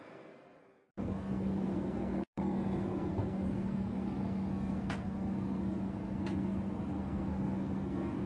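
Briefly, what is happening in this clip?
Passenger jet cabin noise: a steady rumble of engines and rushing air with a low steady hum, heard from a window seat in the climb.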